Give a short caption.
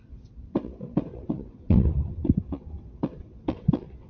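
Fireworks bursting in the distance.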